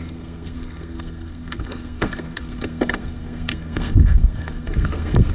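Mountain bike rolling down a dirt singletrack: a steady rumble of tyres and wind on the mount, sharp rattling clicks from the bike, and two heavy thumps over bumps, about four and five and a half seconds in.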